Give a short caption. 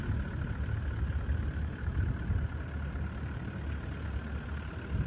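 Toyota Land Cruiser 70-series pickup's 1VD 4.5-litre V8 turbo-diesel idling steadily.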